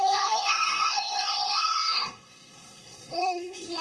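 Baby of about one year squealing in delight: one long, high-pitched, wavering squeal of about two seconds, then a second, shorter squeal near the end.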